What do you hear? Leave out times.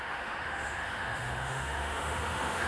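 Road traffic.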